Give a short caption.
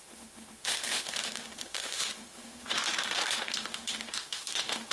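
Plastic zip-top bag crinkling as it is handled, in three spells of rustling, over a faint steady hum.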